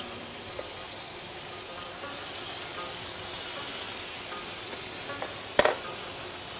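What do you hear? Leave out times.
Thin strips of beef tenderloin sizzling in hot oil in a frying pan.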